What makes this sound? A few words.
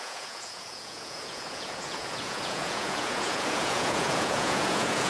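surf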